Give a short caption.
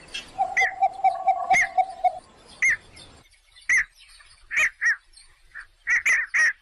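Lure call of the belkok sawah bird: a string of short repeated chirps with one held lower note.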